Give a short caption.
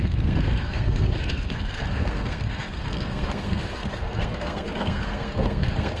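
Wind buffeting the microphone of a camera riding along on a bicycle, a steady low rumble with a few faint clicks.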